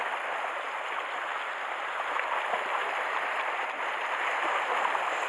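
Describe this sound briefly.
Sea water washing against shore rocks: a steady rushing hiss of small waves that swells and eases slowly.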